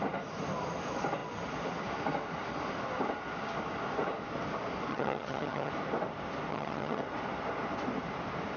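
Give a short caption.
Running noise of a 211 series electric train heard from inside the car.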